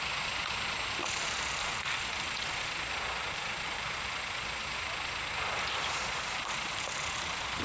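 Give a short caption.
Large fire of burning freight-train wagons: a steady rushing noise with scattered sharp cracks and pops, and faint voices in the background.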